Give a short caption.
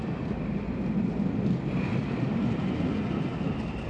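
Passenger coaches of a departing train rolling slowly past: a steady rumble with wheels clicking over rail joints and some faint wheel squeal.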